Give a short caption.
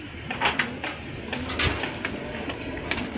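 Domestic pigeons cooing, with scattered sharp clicks and flaps of wings.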